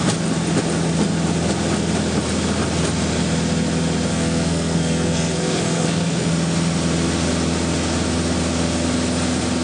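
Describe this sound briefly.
Cessna 150's Continental O-200 four-cylinder engine and propeller coming up to full power for take-off.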